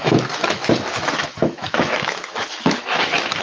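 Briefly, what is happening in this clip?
Cardboard box handled, with scattered knocks and scrapes as its lid comes off.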